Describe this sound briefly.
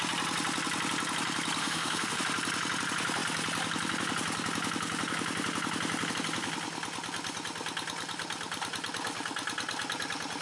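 Kubota RD85 DI-2S single-cylinder diesel of a Quick G1000 Boxer hand tractor running steadily under load as it drags its cage wheels and smoothing board through paddy mud, with an even, fast chug of firing strokes.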